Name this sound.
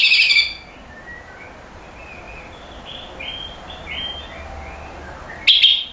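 thrush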